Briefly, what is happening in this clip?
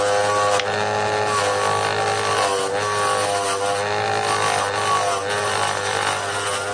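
Bench grinder fitted with a wire brush wheel, running with a steady hum and motor whine while a rusty roller chain is pressed against the spinning bristles to scour off rust. The whine wavers and dips as the chain loads the wheel, with bursts of high scratching hiss from the wire on the metal.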